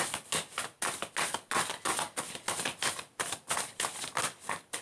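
A deck of cards being shuffled by hand: a quick, even run of light taps and slaps, about five a second, that stops near the end.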